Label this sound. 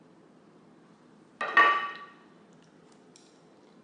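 dishes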